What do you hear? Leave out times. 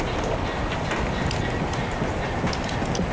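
Peafowl pecking at nuts and stepping on gravel: irregular light clicks and taps.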